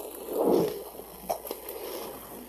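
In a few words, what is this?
ice chewing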